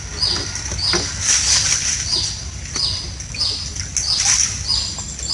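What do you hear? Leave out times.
Collapsible net fish traps being handled and stacked on a wooden boat deck: frequent knocks and rattles of the trap frames against the planks.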